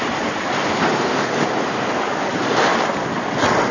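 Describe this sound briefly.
Small sea waves washing onto a dark pebble beach.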